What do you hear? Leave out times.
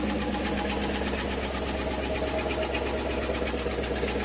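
1972 Ford F-350 wrecker's engine idling steadily, running again after a new fuel pump was fitted.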